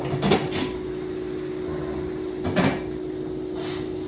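Light kitchen handling noises: a few brief knocks and clatters, about half a second in and again near three seconds in, over a steady low hum.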